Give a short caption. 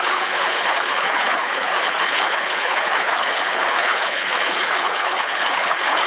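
An ATV's engine running steadily under way, with a dense even noise and no change in speed or load.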